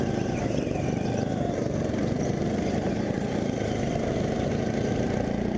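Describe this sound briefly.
Go-kart engine running hard, heard from the driver's seat, its pitch rising and falling as the kart speeds up and slows around the track.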